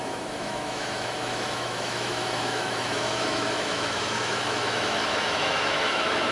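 Steady machine whoosh, like a fan or blower running, with a faint low hum, slowly growing louder.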